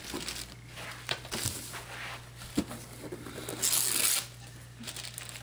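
Wrapping paper and tissue paper rustling and crinkling as a present is handled and unwrapped, with scattered small clicks and knocks and a louder burst of rustling about three and a half seconds in.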